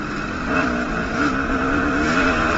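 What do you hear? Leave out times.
1998 Kawasaki KX250 two-stroke dirt bike ridden along a dirt trail, the engine pitch repeatedly rising and falling with the throttle.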